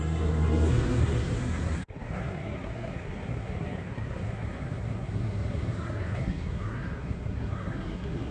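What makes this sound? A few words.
traffic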